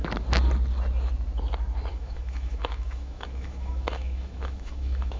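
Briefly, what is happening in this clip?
Close-up chewing of a mouthful of rice and jengkol (dog-fruit beans) in balado chilli sauce, with wet mouth clicks and smacks scattered through it.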